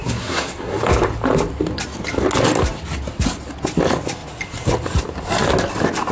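Cardboard toy box being handled and opened by hand, its flaps and paperboard scraping and rustling in a string of short bursts.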